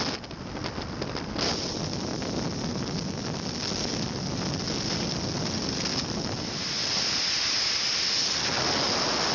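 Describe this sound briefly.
Wind rushing over the microphone of an open flexwing microlight trike in flight, loud and uneven in gusts.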